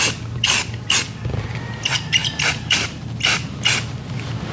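Aerosol spray-paint can hissing in a string of short bursts, about two a second, as paint is laid on a cast-iron engine block in light coats.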